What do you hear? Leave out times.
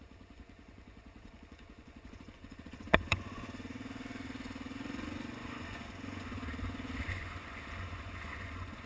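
Dual-sport motorcycle engine running as the bike rides along a gravel track.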